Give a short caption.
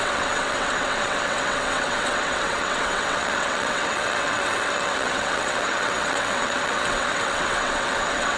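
Steady cabin noise from a car waiting in traffic, picked up by a dashcam's built-in microphone.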